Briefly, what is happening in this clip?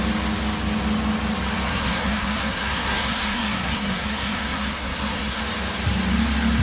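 Large Broder Oetken gong played with a big soft mallet, giving a deep, sustained hum.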